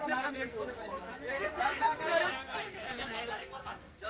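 Indistinct chatter: several voices talking over one another, with no words clear.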